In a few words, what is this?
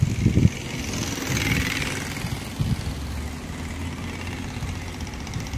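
bicycle spoke card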